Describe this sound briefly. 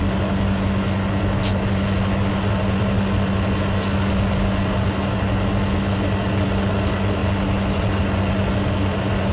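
A steady low hum with a few faint, sharp clicks.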